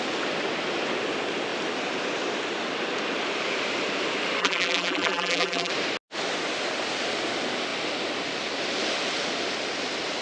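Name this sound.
ocean surf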